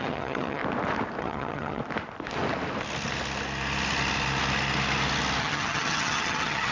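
A building collapsing in demolition, with rubble crashing and clattering down. About two seconds in, this gives way to the steady running of a tracked loader's diesel engine.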